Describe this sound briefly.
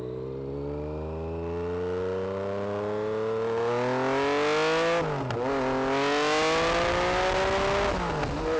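Yamaha MT-09's 847 cc inline-three with an SC Project aftermarket exhaust accelerating hard through the gears.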